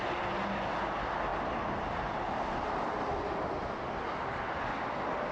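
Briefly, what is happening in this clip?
Steady motorway traffic noise: tyres and engines of lorries and cars passing, swelling and easing as vehicles go by.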